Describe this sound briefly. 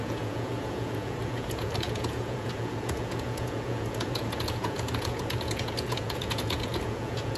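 Typing on a slim, low-profile computer keyboard: a continuous, irregular run of key clicks.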